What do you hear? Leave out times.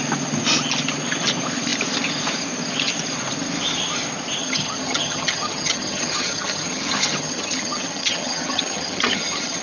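Insects shrilling in one steady high tone, under scattered small clicks and smacks of people eating by hand.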